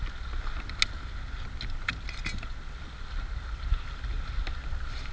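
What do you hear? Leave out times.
Steady low rumble of wind and water around a kayak, with a few short clicks and knocks scattered through from handling the catch, pliers and measuring board.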